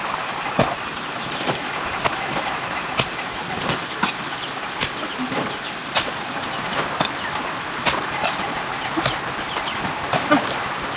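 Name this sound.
hoe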